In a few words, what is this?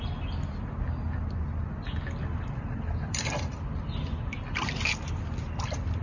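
water splash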